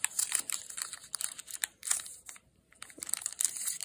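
Foil wrapper of a Pokémon Astral Radiance booster pack crinkling and tearing as it is opened and the cards are slid out: a dense run of short crackles with a brief lull about halfway through.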